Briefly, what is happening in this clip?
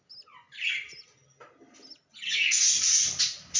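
Budgerigars calling.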